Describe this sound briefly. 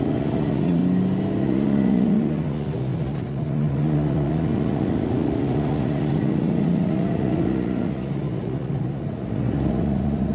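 Kenworth T800 diesel truck engine heard from inside the cab while driving, pulling up through the gears: the engine note climbs and drops again and again as the driver shifts.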